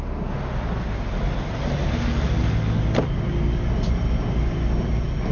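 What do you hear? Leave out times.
Street traffic with a car engine idling close by, a steady low rumble.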